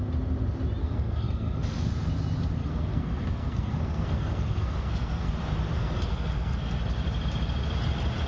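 Diesel-electric freight locomotives passing on an elevated track, with a steady low engine rumble. A thin high whine comes in near the end.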